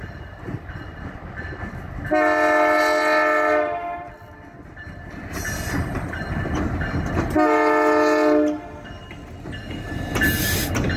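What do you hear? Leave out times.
Diesel freight locomotive's air horn, several notes sounding together, blowing the level-crossing signal.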